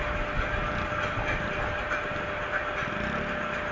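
Steady engine and road noise from the moving vehicle carrying the camera, travelling slowly down a street, with a faint steady whine.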